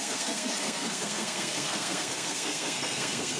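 Stone-crusher plant running: a belt-driven jaw crusher and its conveyor belts crushing stone into gravel chips, a loud, steady mechanical din.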